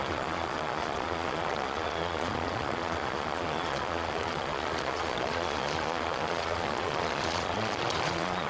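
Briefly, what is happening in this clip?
Steady rushing of a shallow river flowing over a gravel riffle.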